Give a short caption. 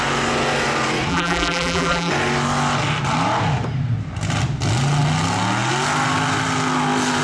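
Mega mud truck's engine running at full throttle as it races through mud, the revs climbing and falling again and again.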